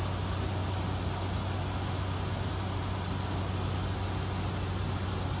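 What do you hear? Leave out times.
Cabin noise of a Cessna 208 Caravan in flight: its single PT6A turboprop engine and propeller give a loud, steady drone with a strong low hum, over an even rush of noise that does not change.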